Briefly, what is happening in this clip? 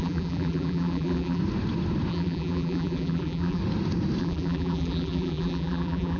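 Cabin noise of a Ryanair Boeing 737-800 heard from a seat over the wing during takeoff.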